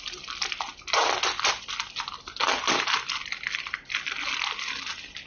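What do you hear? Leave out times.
Hands handling a small cardboard box and the plastic packaging inside it.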